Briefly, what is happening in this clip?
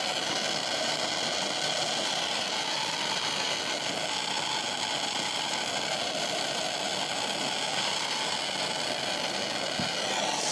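Handheld gas torch flame hissing steadily on a copper pipe joint, heating it for sweat soldering.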